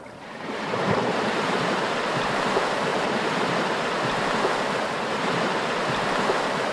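Ocean surf: a steady rush of breaking waves, starting soft, swelling up about half a second in, and fading out at the very end.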